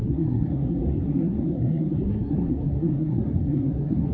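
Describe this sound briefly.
Steady low roar of a jet airliner's cabin in flight: engine and airflow noise heard from inside by a window seat.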